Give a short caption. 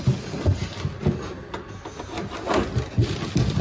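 Hands handling wooden clock cases: a run of irregular soft thumps and knocks, with a few sharper clicks.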